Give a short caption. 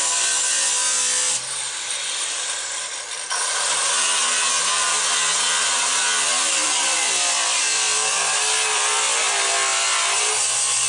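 Angle grinder cutting a hole through steel, its motor pitch wavering as it bogs under load and recovers.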